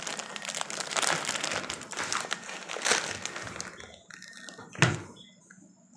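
Crinkling, rustling noise for about four seconds, then a single knock about four and a half seconds in.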